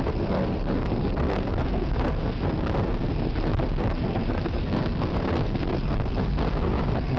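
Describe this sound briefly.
Loud, steady wind noise buffeting the microphone over the rumble of a moving locomotive running along the track.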